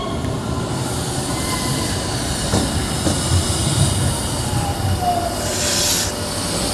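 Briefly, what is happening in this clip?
Nankai 50000 series Rapi:t electric train running slowly through the station.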